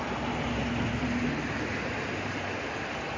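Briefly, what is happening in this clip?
Shallow mountain creek running over rocks: a steady, even rush of water.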